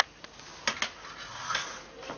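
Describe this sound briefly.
Dishes and kitchen containers knocking and clinking as they are handled, a handful of sharp knocks.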